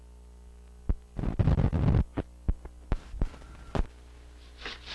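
Steady mains hum of an old film soundtrack, then a sharp pop and a short burst of noise about a second in. Hard-soled shoes then step several times on a hallway floor, and near the end a scrub brush swishes back and forth on the floor in quick strokes.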